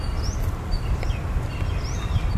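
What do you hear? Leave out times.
Outdoor ambience of birds chirping: many short, high, rising chirps repeat throughout over a steady low rumble.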